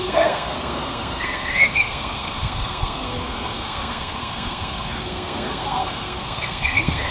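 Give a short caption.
Pond-side outdoor ambience: a steady high hiss.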